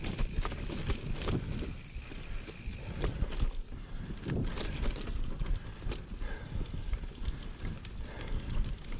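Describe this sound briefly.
Giant mountain bike ridden hard over a rough, root-strewn dirt trail: the tyres rumble on the ground while the chain and frame rattle and knock with every bump, against wind buffeting the helmet-level microphone.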